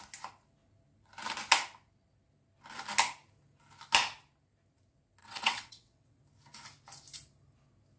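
Kitchen knife slicing red onion on a chopping board: about six or seven slow, separate cuts, each a short crunch through the onion ending in a sharp click of the blade on the board.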